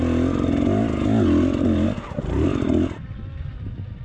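Enduro motorcycle engine revving, its pitch rising and falling as the throttle is worked on a steep rocky climb. About three seconds in it cuts abruptly to a much quieter low rumble with wind buffeting the microphone.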